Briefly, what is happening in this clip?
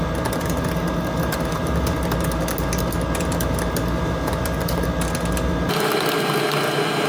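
Typing on a laptop keyboard: quick, light, irregular key clicks.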